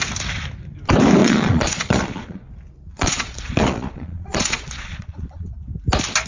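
Suppressed AR-style rifle firing single shots, about nine sharp reports at uneven intervals. Some come in quick pairs, and the one at about a second and a half trails off longer.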